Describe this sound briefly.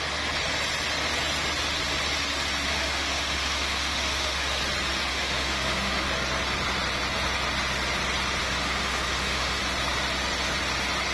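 Sawmill band saw running steadily as its blade rips lengthwise through a large trembesi (rain tree) log, over a low, even drive hum.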